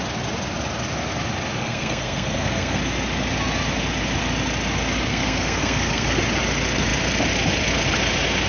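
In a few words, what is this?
car engine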